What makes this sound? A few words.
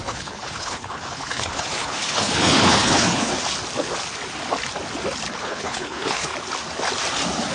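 waves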